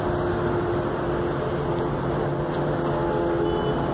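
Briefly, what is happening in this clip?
Steady road traffic on a busy highway, engines and tyres passing.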